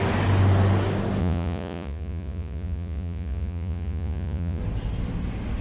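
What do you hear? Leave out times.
Motor scooter riding along the road, its engine running under wind and road noise.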